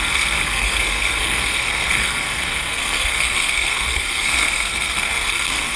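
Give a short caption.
Steady rush of water along the hulls of a Hobie 21SE catamaran under sail, with low wind rumble on the microphone.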